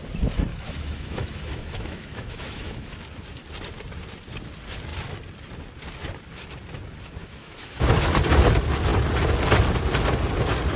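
Wind buffeting the microphone: a gusting low rumble with irregular thumps. About three-quarters of the way in it jumps suddenly to much louder, harsher wind noise.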